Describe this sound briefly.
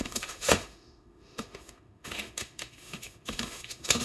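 Plastic collapsible storage crate being unfolded by hand: its hinged side panels click and knock as they are pushed into place.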